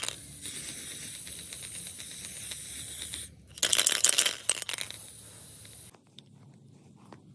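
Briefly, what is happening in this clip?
Aerosol spray paint hissing, with two longer loud bursts. It cuts off suddenly and gives way to rapid metallic clicking and scraping as a handmade sprocket crank turns a car's scissor jack.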